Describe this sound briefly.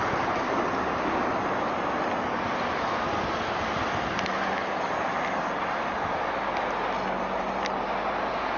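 Steady outdoor background noise.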